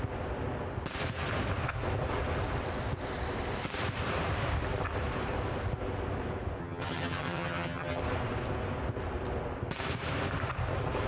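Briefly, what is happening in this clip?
Daytime aerial fireworks shells bursting in a continuous barrage of bangs and crackling.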